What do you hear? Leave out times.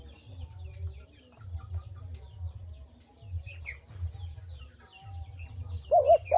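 Spotted dove cooing.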